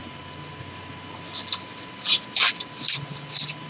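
A trading card and its clear plastic holder being handled: several short, faint scrapes and rustles of card and plastic sliding in the fingers, starting about halfway through.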